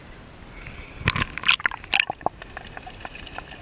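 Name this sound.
water splash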